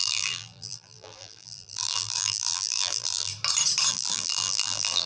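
Metal spoon scraping and clinking against a glass bowl as thick curd is pushed out of it onto chicken in a ceramic bowl. A quick run of scrapes and clicks, a pause of about a second, then a longer, busier run.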